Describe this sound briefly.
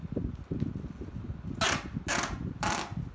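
Packing tape pulled in quick rasping strips off a roll.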